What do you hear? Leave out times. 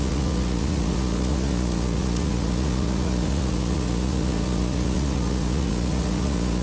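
Steady electrical hum with a stack of evenly spaced overtones under a constant hiss, with no other sound. This is mains hum and line noise on an otherwise empty audio track.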